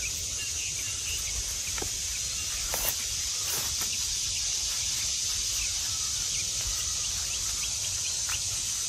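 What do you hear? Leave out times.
Outdoor ambience with a steady high insect drone and a few bird calls.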